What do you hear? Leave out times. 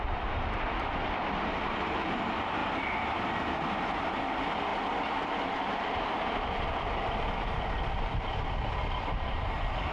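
Transport for Wales diesel multiple unit running past on a nearby line: a steady, loud rolling noise of the moving train.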